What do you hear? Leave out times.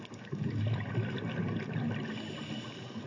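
Water sounds recorded underwater on a scuba dive: bubbling and trickling over a faint steady crackle.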